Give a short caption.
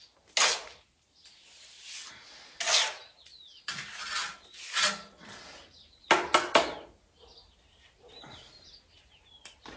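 Steel trowel scraping mortar out of a wheelbarrow and smearing it onto a brick wall, in repeated irregular scraping strokes of uneven length.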